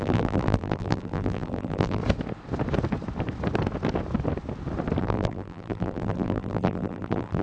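Wind buffeting and road noise from a moving vehicle, rough and unsteady, with many short sharp clicks scattered throughout.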